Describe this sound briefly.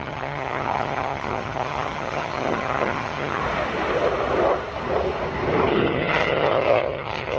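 F/A-18 fighter jet's engines roaring as it flies a low display pass, the sound sweeping up and down in pitch as the jet moves across and around.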